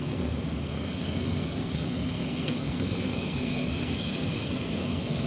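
Steady background hiss with a faint low hum underneath, and no distinct event apart from one tiny tick about two and a half seconds in.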